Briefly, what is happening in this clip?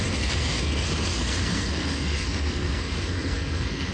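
Coal hopper cars of a freight train rolling past: a steady, loud rumble and clatter of steel wheels on rail.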